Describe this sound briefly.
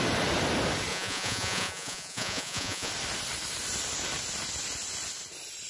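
Compressed air hissing steadily out of an opened air line on a truck's air system.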